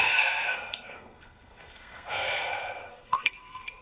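A man's breathy "ahh" of satisfaction after slurping hot soup, heard twice. Near the end comes a sharp clink that rings on briefly.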